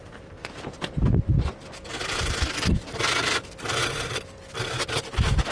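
A strip of abrasive cloth rubbed back and forth over a cast brass statuette held in a vise, a rough scraping with each stroke starting about two seconds in. A few low knocks come just before the sanding starts.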